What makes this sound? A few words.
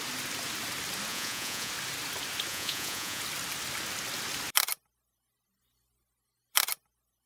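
running water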